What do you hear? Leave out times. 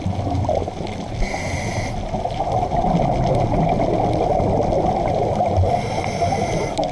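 Scuba diver's regulator breathing underwater.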